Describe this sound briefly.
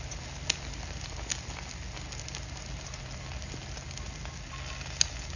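Eggs sizzling in a hot frying pan, with scattered crackles.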